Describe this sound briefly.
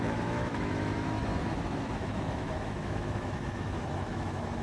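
KTM 890 Duke R's parallel-twin engine under way, its engine speed rising and falling several times as the rider accelerates and eases off, over steady wind rush.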